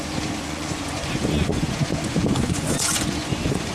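A football is kicked with a sharp smack about three seconds in, after a series of soft, quick thuds from running steps on grass. There is wind on the microphone throughout, with a faint steady hum.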